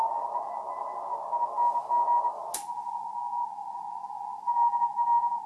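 Morse code (CW) signals from a Racal RA1218 HF receiver's speaker: on-off beeps at one steady pitch over receiver hiss. A little under two and a half seconds in, a sharp click is followed by the hiss narrowing to a tight band around the beeps as a narrower filter cuts in.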